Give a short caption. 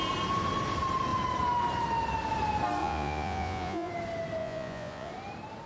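A siren wailing over a low rumble.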